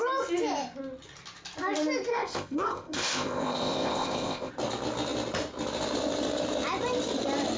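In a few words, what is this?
spinning top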